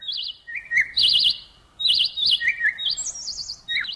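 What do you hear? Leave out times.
Songbird chirping: short runs of quick, high chirps repeated over and over, now and then broken by a single note sliding downward, with a few brief pauses.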